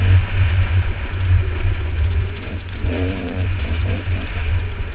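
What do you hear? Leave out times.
Dirt bike engine under load on a steep climb, its revs rising and falling several times, heard from a helmet-mounted camera with a heavy low rumble of wind buffeting the microphone.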